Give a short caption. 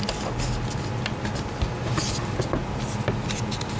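Plastic clips of a Samsung Galaxy S3's inner back case clicking into place as thumbs press around its edges: a few faint, sharp clicks and brief rubbing of fingers on the plastic, over a low steady hum.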